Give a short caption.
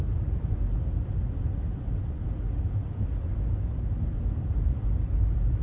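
Steady low rumble of vehicles driving on a snow-covered highway: engine and tyre road noise.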